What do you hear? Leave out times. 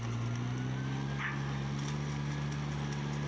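Small engine of a riding rice transplanter running steadily as it plants across a flooded paddy.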